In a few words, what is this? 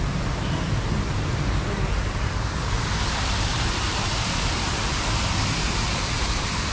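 waterfall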